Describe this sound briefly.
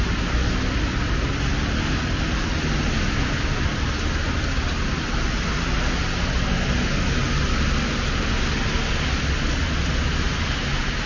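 Heavy rain falling, with cars passing on the wet road: a steady hiss of rain and tyre spray over a low engine rumble.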